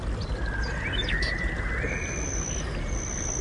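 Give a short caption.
Sneakers squeaking and scuffing on a paved floor in short, sharp chirps and skids as people dance, over a steady low rumble.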